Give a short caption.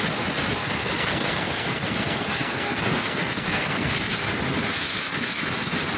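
T-45 Goshawk jet trainer's Adour turbofan engine running: a steady high-pitched turbine whine over a rushing rumble.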